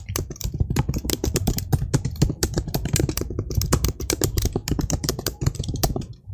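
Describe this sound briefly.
Typing on a computer keyboard.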